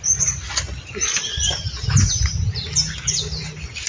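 Small birds chirping, a quick series of short falling notes several times a second, over steady low background noise with a dull thump about halfway through.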